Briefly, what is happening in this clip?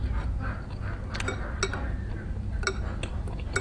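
A metal spoon clinking and scraping against a ceramic bowl while scooping cilok and quail eggs out of broth, giving a string of sharp clinks at uneven intervals.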